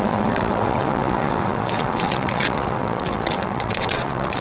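Outer leaves of a raw green cabbage being peeled off the head by hand: scattered crisp crackles and snaps as the leaves tear and break away.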